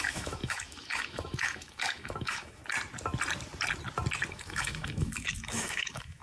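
A 14-year-old dog lapping water from a ceramic bowl: a quick run of wet tongue laps, about three a second.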